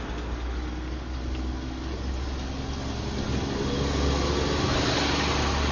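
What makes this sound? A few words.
car traffic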